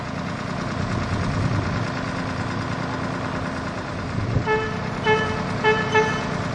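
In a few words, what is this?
car horn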